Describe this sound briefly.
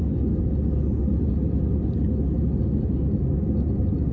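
Steady drone of jet engines and rushing air inside the cabin of an easyJet Airbus A320-family airliner, heard from a window seat over the wing as it climbs. A deep, even rumble, with no change in pitch or level.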